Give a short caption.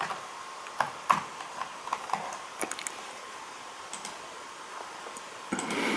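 Keys of a computer keyboard pressed one by one in quiet, irregular clicks while a password is typed.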